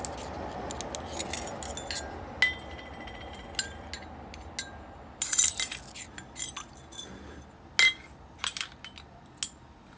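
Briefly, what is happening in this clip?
Small metal parts from an Ambassadeur 5500C baitcasting reel clinking and scraping against steel parts cups and a glass jar, in many sharp irregular clicks. Under them runs a steady swishing while the parts are worked in cleaning liquid in the jar.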